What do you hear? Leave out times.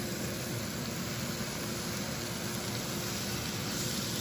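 Marinated chicken breasts sizzling in a hot nonstick frying pan, cooking in the marinade's own oil.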